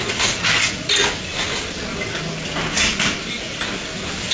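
Metal pots, pans and utensils clattering in a busy commercial kitchen: a run of sharp clanks in the first second or so, two more around three seconds in and one near the end, over steady kitchen background noise.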